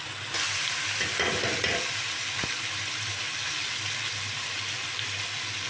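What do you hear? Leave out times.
Chicken with ginger-garlic paste, green chilli and tomatoes sizzling in a steel pot over a gas flame.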